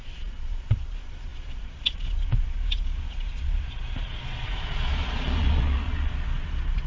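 Low, steady rumble of a vehicle idling, heard from inside a truck's cabin. A hiss of passing traffic swells about halfway through, and there are a few faint clicks.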